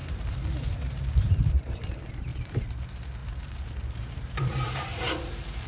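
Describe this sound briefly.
Apples in syrup sizzling on a hot steel flat-top griddle, with a metal spatula scraping and tapping the griddle surface as the apples are turned and folded over.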